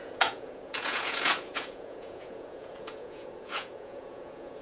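A deck of playing cards being shuffled by hand: a sharp snap, then a quick crackling riffle lasting about half a second, followed by a few lighter clicks of cards being handled.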